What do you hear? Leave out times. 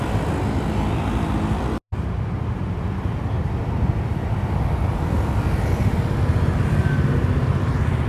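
Street traffic at a city intersection: scooter and car engines running and passing in a steady, dense noise.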